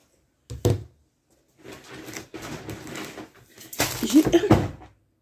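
Handling noises as shopping items are fetched out of bags: a sharp knock about a second in, then a few seconds of plastic and packaging rustling, louder near the end with a short voice-like sound.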